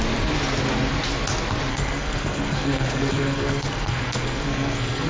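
Computer keyboard typing: irregular keystrokes, a few a second, some louder than others, over a steady background hiss.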